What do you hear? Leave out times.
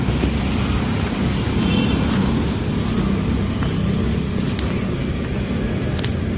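Steady high-pitched insect chirring over a low outdoor background rumble.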